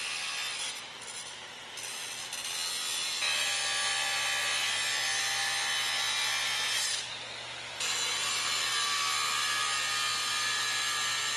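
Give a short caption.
Electric angle grinder with a cut-off disc cutting through the steel wire of shopping carts: a loud, steady whine over harsh grinding noise.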